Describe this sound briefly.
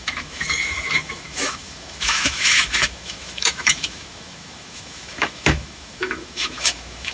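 Scattered small clicks, taps and scrapes of metal parts being handled and fitted as a vintage Kismet double-barrel foot pump is reassembled, with the rustle of gloved hands. The clicks crowd together in a couple of busy spells, with quieter gaps between.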